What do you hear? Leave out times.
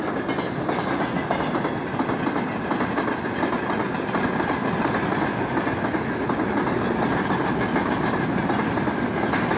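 Freight train passing close by, hauled by a VL11 electric locomotive.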